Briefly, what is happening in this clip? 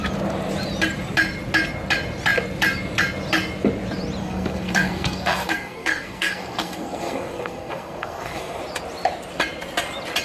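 A metal tool tapping on hollow ceramic bricks during bricklaying.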